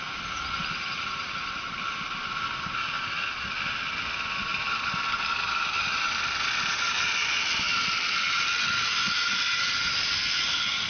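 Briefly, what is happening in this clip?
E-bike riding along a town street: a steady tyre-on-tarmac rush with a thin, steady whine.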